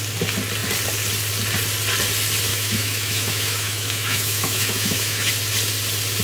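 Sliced calabresa sausage, garlic and chopped onion sizzling in olive oil in an electric pressure cooker's pot, stirred with a silicone spoon with light scraping. A steady low hum runs underneath.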